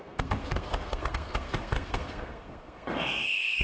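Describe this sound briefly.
Aerial fireworks going off.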